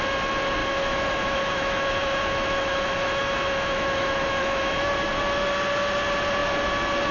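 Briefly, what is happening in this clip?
Electric motor and propeller of a radio-controlled aircraft in cruise at steady throttle.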